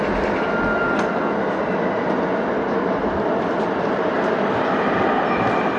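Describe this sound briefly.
Keihin-Tohoku Line E233-series electric commuter train running between stations: steady rolling noise with faint steady whining tones. A few sharp clicks of the wheels over rail joints come through.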